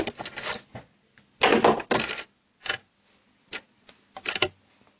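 Irregular short clicks and rustles of hands handling fabric at a stopped sewing machine, as the quilt block is pulled out from under the presser foot. The loudest burst comes about two seconds in.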